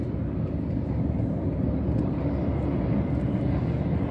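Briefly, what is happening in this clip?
Wind buffeting the microphone: a steady, low rumbling noise.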